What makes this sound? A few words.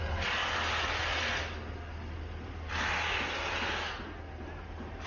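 air hiss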